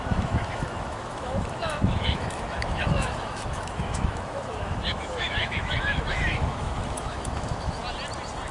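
Wind buffeting the microphone in uneven low thumps, with faint distant voices. A bird trills briefly about one and a half seconds in and again, longer, around four and a half to six and a half seconds in.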